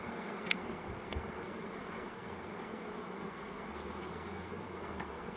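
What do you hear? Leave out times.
Honeybees humming steadily around an open hive frame crowded with bees, with a few faint clicks.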